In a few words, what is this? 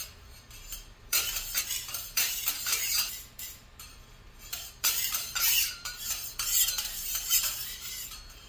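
cooking utensils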